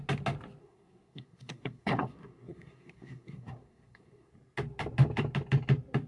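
Screwdriver driving screws into an electric drill's plastic housing during reassembly: runs of sharp, quick clicks, about six a second, with a few single clicks between the runs.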